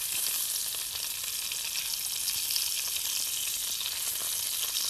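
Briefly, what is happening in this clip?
Cauliflower mushroom sizzling steadily as it sautés in a small pan over a campfire. A few sharp clicks stand out.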